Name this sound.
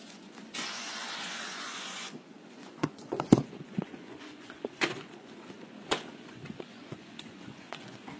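hiss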